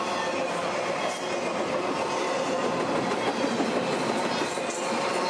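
Double-stack intermodal freight train's container well cars rolling past close by, a steady loud rumble of steel wheels on the rails.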